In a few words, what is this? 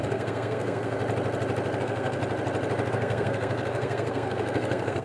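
sewing machine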